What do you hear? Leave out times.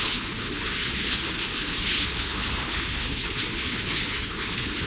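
Water spraying steadily from a handheld shower sprayer into a salon shampoo basin, rinsing shampoo lather out of hair.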